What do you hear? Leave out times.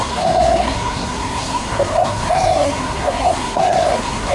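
Spotted dove cooing.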